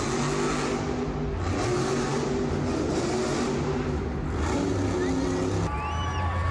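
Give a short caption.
Monster truck's supercharged V8 engine revving up and down over and over as the truck drives on the arena's dirt floor.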